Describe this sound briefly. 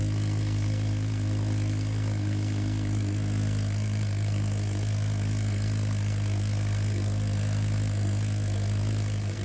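A 2015 Suzuki GSX-R 600 inline-four, breathing through an M4 GP shorty exhaust with its baffle fitted, idling steadily.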